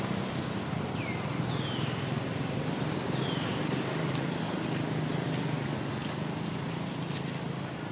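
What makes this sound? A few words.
outdoor ambience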